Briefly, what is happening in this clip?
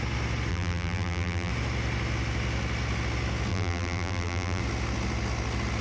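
Diesel engines of a four-wheel-drive tractor stuck in mud and the tracked combine harvester beside it, running steadily at constant speed.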